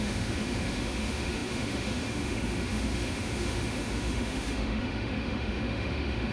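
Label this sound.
machinery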